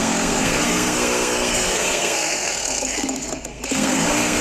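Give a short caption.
Electric demolition hammer with a flat chisel breaking up floor tiles and the mortar bed beneath them, running in long stretches with brief stops.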